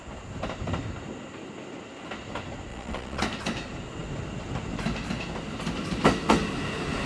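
JR East 651 series electric train rolling past, its wheels clacking over rail joints. The rumble grows louder as the cars come alongside, and the clacks start about three seconds in and come louder and closer together toward the end.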